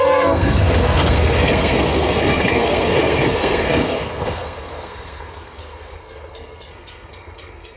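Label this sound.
train horn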